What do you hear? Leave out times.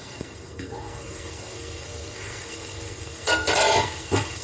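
A covered pan of tomato–onion masala sizzling softly on a low flame.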